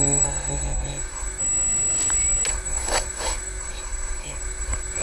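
Handling noise from the onboard camera as it is touched and set running: a few knocks and rustles around the middle, and two short high beeps, about a second in and at about four seconds, over a steady high whine and low rumble.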